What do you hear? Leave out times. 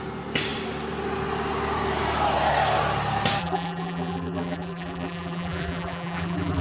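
A motor vehicle passing by.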